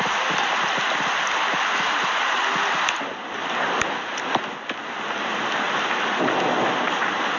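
Steady heavy rain falling and splashing on a wet running track. A few sharp clicks come through about halfway in.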